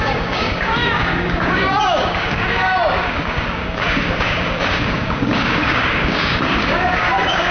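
Game sounds in a school gym: a basketball being dribbled on the hardwood court and short squeaks of sneakers on the floor, over crowd voices echoing in the hall.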